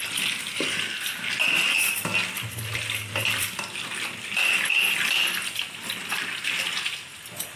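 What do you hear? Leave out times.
Kitchen tap running into a steel bowl of ivy gourds while a hand swishes and rubs them to wash them.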